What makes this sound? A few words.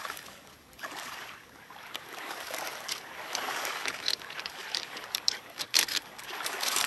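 waves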